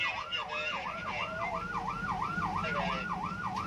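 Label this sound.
siren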